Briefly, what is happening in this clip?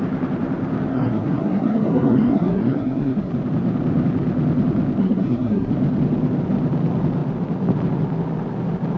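Steady drone of a B-29 Superfortress's four radial piston engines in flight, muffled, with little treble, as on an old film soundtrack.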